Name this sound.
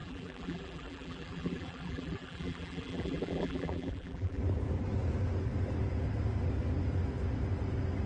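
combine harvester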